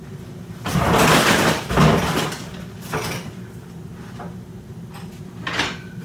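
Off-camera scraping and knocking of things being moved about in a cluttered workshop: a long scrape about a second in, a shorter one at two seconds, and a brief knock near the end.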